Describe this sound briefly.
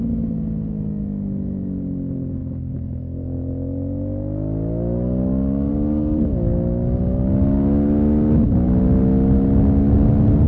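Aprilia Dorsoduro 900's 90-degree V-twin through Dominator HP1 twin underseat mufflers, accelerating hard through the gears: the revs climb and drop sharply at each quick upshift.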